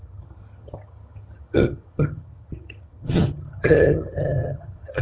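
A man belching repeatedly: a few short burps, then longer, louder ones from about three seconds in. In ruqyah practice this belching is taken as the stomach expelling what was 'planted' there.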